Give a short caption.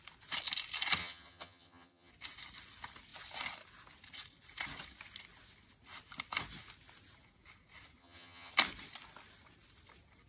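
Dry, papery outer scales of an amaryllis bulb being torn off by hand, with a knife scraping at the bulb and its dried roots.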